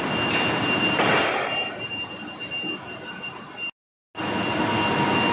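Industrial workshop machinery noise in a steel-plate cutting hall: a steady din with a constant high whine, swelling louder twice. The sound cuts out completely twice, once at the very start and once about three and a half seconds in.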